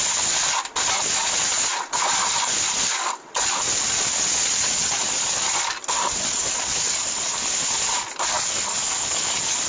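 Orpat blender with a stainless-steel jar grinding whole dried turmeric roots: the motor runs at full speed with a loud, even whir, broken by about six short stops as it is pulsed on and off.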